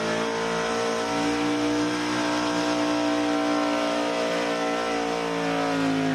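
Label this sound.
truck engine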